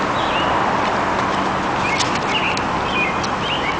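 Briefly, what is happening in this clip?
Scattered short, high squeaky animal calls, clustered in two spells, over a steady background hiss, with a few sharp clicks.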